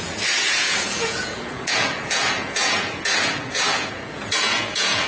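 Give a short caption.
Hammer blows on steel in a metal fabrication shop.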